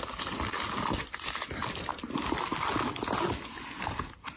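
Foil trading-card wax packs crinkling and crackling as handfuls are lifted and shuffled out of a cardboard box, irregular and thinning out near the end.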